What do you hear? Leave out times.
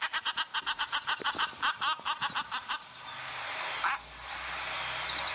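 Common shelduck calling.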